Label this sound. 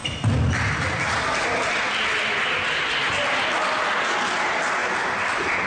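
applause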